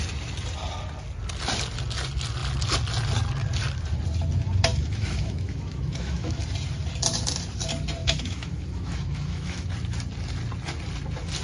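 Marinated ground beef being scooped into a food storage box: irregular taps, scrapes and handling clicks over a steady low rumble.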